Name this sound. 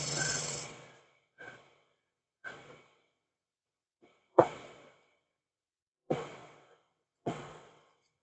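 hive tool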